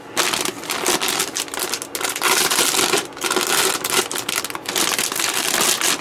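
Clear plastic kit bags crinkling and rustling as model-kit sprues are handled and pulled out of them, starting suddenly just after the beginning and going on in irregular crackly bursts.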